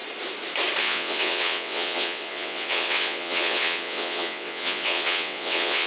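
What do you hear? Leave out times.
Container freight wagons of a long freight train rolling past at speed, their wheels clattering over the rail joints in a steady, repeating rhythm of loud bursts.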